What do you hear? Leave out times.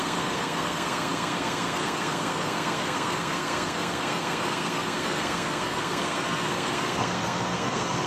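Steady drone of a ship's engine-room machinery running during ballast-tank stripping, with a low hum under an even noise.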